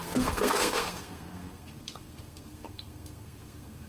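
A thump about a third of a second in as the wooden amp cabinet is shifted on a wooden chair, then a few faint light clicks and knocks as it is handled.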